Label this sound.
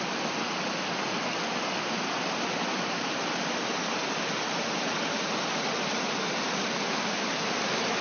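stream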